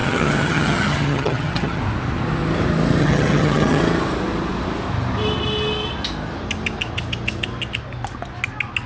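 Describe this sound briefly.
A motor vehicle passes by on the street.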